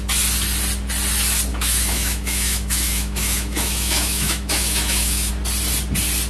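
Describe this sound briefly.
Aerosol can of foam cleaner spraying in a rapid series of short hisses, with brief gaps between them, as foam is laid along a wooden gun stock.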